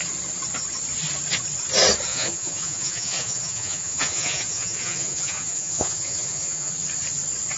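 Steady high-pitched insect chorus with scattered small clicks, and one brief louder noise about two seconds in.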